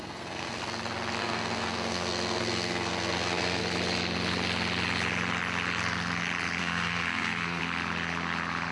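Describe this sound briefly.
Light aircraft piston engines: a high-wing single-engine plane's engine running at taxi power.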